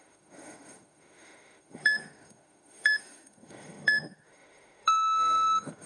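Interval timer app on a tablet beeping a countdown: three short beeps a second apart, then one longer, lower beep a second later that marks the end of the rest and the start of the next work interval.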